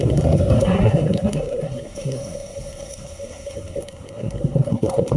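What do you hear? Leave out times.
Scuba breathing through a demand regulator underwater.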